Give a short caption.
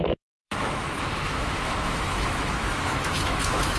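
Hailstorm: hailstones clattering on a hard surface in quick, irregular clicks.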